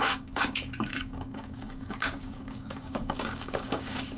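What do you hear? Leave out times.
Cardboard trading-card boxes and plastic card holders being handled on a table: scattered light clicks and knocks, with a few sharper knocks now and then as the boxes are moved and picked up.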